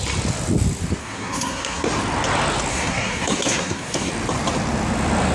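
Steady outdoor hum of traffic, with a few short knocks and clicks from bikes and scooters on the skatepark's concrete.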